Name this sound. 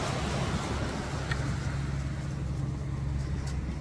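ocean waves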